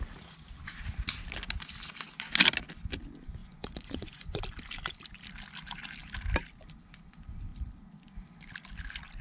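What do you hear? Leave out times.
Camp food preparation at a stainless steel pot.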